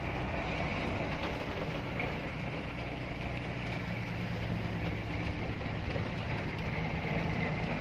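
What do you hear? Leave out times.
Truck diesel engine running steadily, heard from inside the cab.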